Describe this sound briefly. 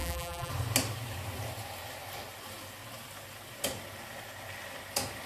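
Metal spoon stirring and scraping thick, sticky semolina halwa in a wok, with a handful of sharp knocks of the spoon against the pan.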